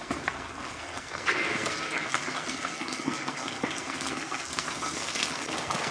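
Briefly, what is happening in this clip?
Large pork meatballs deep-frying in a wok of medium-hot oil.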